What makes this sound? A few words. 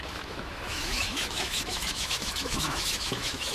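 fishing reel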